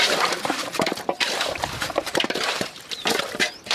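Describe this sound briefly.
Hands squishing and turning raw chicken drumsticks in a thick curd-and-chilli-powder marinade in a large bucket: a continuous run of wet squelches and slaps in quick, irregular succession.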